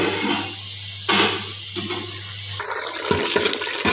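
Gas burner hissing steadily under a cooking pot, with two sharp metal clanks, one at the very start and one about one and a half seconds in, as a steel lid is handled and set on the pot. Near the end the steady hiss stops and gives way to a few light clicks.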